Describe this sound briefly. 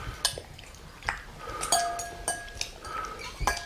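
Metal fork clinking and scraping against a glass bowl as a toddler stirs and stabs at spaghetti: a string of about ten irregular clinks, several of them ringing briefly.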